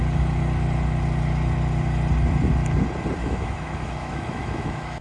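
An engine running steadily with a low hum. Between about two and a half and five seconds in, the hum breaks up and drops somewhat, then comes back steady just before the end.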